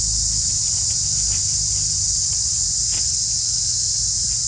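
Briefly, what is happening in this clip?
Steady, high-pitched insect chorus.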